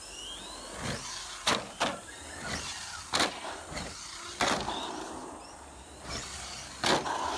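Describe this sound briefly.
Kyosho Ultima SC6 1/10-scale electric short course RC truck running over ramps on asphalt: repeated sharp clacks and thuds as it lands, bounces and tumbles on the road. Short rising whines of its electric motor and tyre noise come between the impacts.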